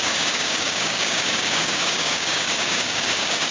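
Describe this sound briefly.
Waterfall pouring down over rocks: a steady, unbroken rush of water with a bright hiss.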